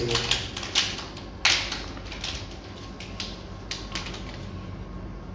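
Kittens eating, their chewing making a run of irregular sharp clicks, densest in the first couple of seconds and thinning out after.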